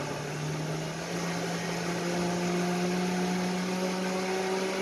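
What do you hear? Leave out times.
Countertop blender switched on and running, blending oats and liquid.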